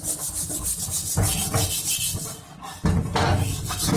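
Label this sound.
scrubbing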